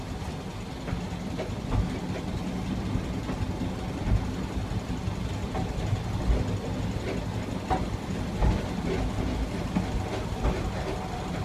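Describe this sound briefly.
Replica NZR Model T Ford railcar running along the line, heard from inside the cab: its engine runs steadily while the wheels click over rail joints and points.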